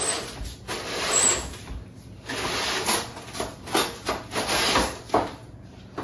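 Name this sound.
water tap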